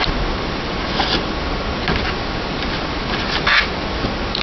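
Cardstock pop-up card being handled and folded: a few short, faint rustles and scrapes of paper, the strongest about three and a half seconds in, over a steady hiss.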